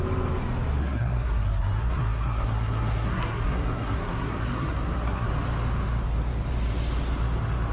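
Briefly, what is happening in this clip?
Tata 1613 truck's diesel engine running while driving, heard from the cab, its low drone shifting in pitch several times as revs change.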